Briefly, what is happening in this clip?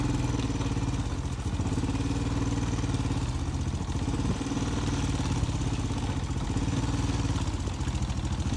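Quad bike (ATV) engine running steadily at low revs.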